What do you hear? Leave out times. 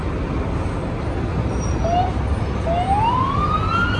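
Steady road-traffic noise from a jammed main road.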